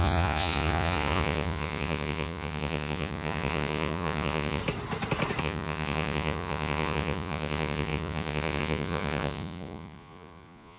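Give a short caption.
Indian Railways WDP4 diesel locomotive passing at speed with a passenger train.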